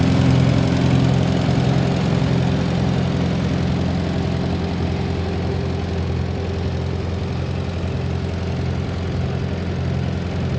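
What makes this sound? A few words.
tractor engine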